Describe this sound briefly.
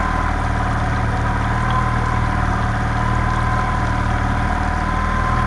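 Fishing boat's engine running steadily at trolling speed, an even hum with a steady higher whine above it.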